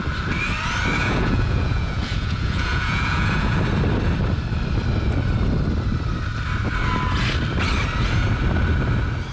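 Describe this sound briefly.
Onboard audio from a 1/8-scale electric RC on-road car on a 6S LiPo: its brushless motor and drivetrain whine rises and falls with the throttle over a heavy rumble of tyres and wind on asphalt.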